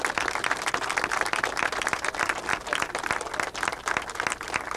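A small crowd applauding, with many separate hand claps heard individually, after a call for a round of applause.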